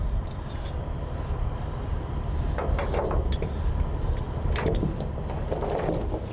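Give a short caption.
A truck engine idling steadily, with scattered metal clanks and knocks of tie-down work.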